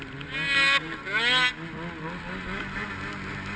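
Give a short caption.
Snowmobile engine revving up and down as the sled ploughs through deep powder.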